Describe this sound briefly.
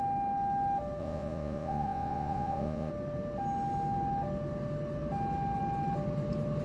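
Railway level-crossing warning alarm sounding a steady two-tone signal, high and low tones taking turns, while a diesel-hauled passenger train passes through the crossing.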